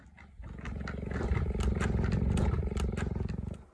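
A big cat's low, finely pulsing vocalisation that swells to its loudest about two and a half seconds in and cuts off suddenly just before the end, with sharp clicks over it.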